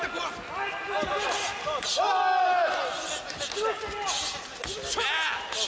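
Several voices shouting over a full-contact karate bout, one long call about two seconds in and another near the end, with a few dull thuds of strikes landing.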